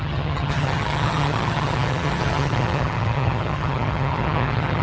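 Road traffic noise, with a vehicle engine running close by as a low hum that stops about four seconds in.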